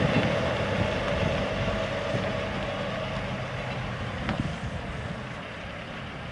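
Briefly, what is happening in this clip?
Semi truck's Cummins ISX 14.9 L six-cylinder turbo diesel running steadily.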